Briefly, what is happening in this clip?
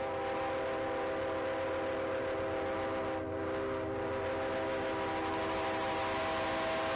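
Diesel freight locomotive's air horn sounding the level-crossing pattern as it approaches.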